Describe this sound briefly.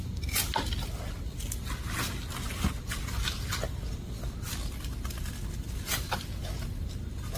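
Kitchen knife slicing the roots off green onions by hand, heard as a few short, sharp cutting snaps and rips at irregular intervals.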